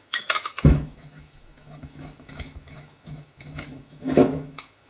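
Metal clinks and knocks of a long-shafted hand tool being set into the new Metabo 13 mm drill chuck and turned to tighten the chuck's retaining screw. The sharpest knock comes about a second in and another near four and a half seconds, with soft clicking in between.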